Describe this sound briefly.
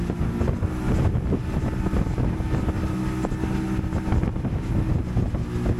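Motorboat engine running under way, a steady hum that shifts slightly in pitch now and then, over a constant rush of wind on the microphone.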